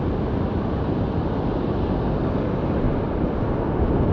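Rough surf washing over a rocky shore reef, with wind buffeting the microphone, heard as a steady low rumbling hiss.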